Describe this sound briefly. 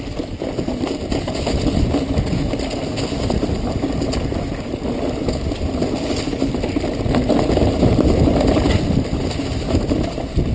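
A mountain bike ridden fast down a rocky dirt trail: a continuous rumble of tyres and frame over the rough ground, with scattered rattles and knocks and wind noise on the camera microphone. The rumble swells and eases as the terrain changes.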